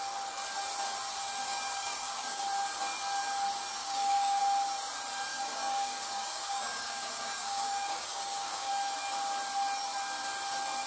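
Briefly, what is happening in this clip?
Handheld electric paint sprayer running, its motor giving a steady high whine with a hiss of spray.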